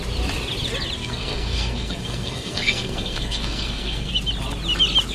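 A brooder full of baby chicks peeping, a steady chorus of many short, high cheeps that gets louder near the end.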